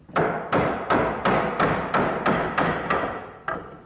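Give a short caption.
Wooden mallet striking a maple dining chair frame, knocking its glued joints apart.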